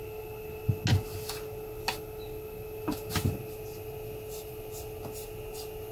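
Soft knocks and thumps from a cat moving across the floor, the loudest about a second in and two more about three seconds in, then a few faint light ticks near the end as it noses at a cardboard scratcher. A faint steady hum runs underneath.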